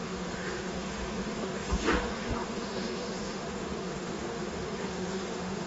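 Honey bees from a disturbed, agitated colony buzzing around an open top-bar hive as a faint, steady hum. A brief soft sound rises over it about two seconds in.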